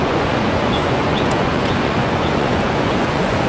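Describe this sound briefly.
Steady rushing roar of Victoria Falls, with a few faint high chirps now and then.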